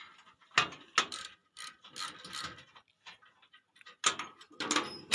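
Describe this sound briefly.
Socket wrench and hand tools working bolts on an excavator's steel deck plates: a run of uneven metallic clicks and clanks.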